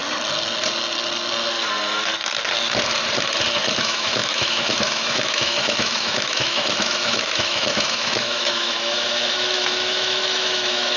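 A coin clicks onto the tray of a Robie coin-bank robot toy, then the toy's small motor and plastic gears run with a steady whir and irregular ratcheting clicks as its mechanism works its eyes and mouth to take the coin.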